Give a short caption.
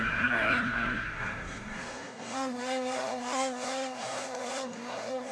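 Snowmobile engine revving up and down as the sled carves through deep powder.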